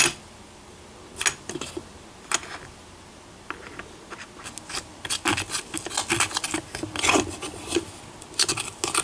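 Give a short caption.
Close-up handling sounds of tiny plastic toy kitchenware and soft clay slime dough.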